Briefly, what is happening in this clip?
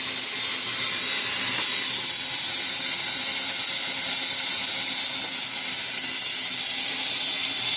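Large wood-cutting band saw running, its blade sawing lengthwise through a log fed by hand, a steady high-pitched hiss and whine that holds the same throughout.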